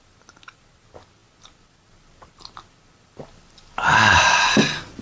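Makgeolli being poured from the bottle into a glass, a loud splashing pour lasting about a second and a half, starting a little after halfway. Before it there are only a few faint clicks.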